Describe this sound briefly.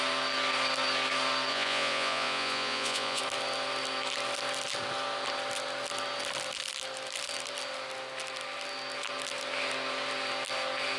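Vacuum cleaner motor running steadily with a whine, its dusting-brush attachment sucking up lint, fluff and crumbs from a rug.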